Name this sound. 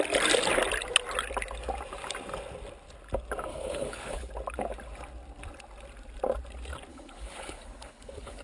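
underwater water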